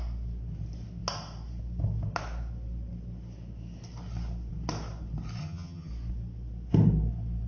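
Metal spoon stirring and scraping thick dough in a stainless steel bowl, clinking sharply against the bowl about four times, under a steady low hum.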